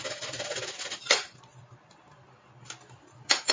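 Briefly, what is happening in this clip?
Fresh ginger root being grated on the fine side of a stainless steel grater: a steady rasping scrape, broken by two short pauses.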